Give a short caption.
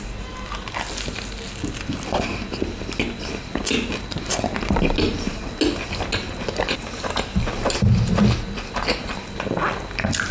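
A person biting and chewing stuffed garlic bread dipped in cheese dip, mouth sounds close to the microphone.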